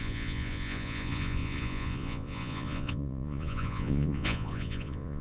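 Small water lapping and trickling against the hull of a drifting boat, over a low steady hum.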